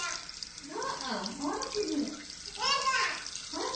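Water running from a tap into a washbasin over a steel tumbler of homemade ice held under it to loosen it from the cup. The running water starts suddenly at the start.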